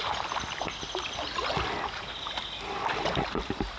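Kayak paddle strokes in river water: irregular small splashes and drips off the blade, the loudest splash about three and a half seconds in.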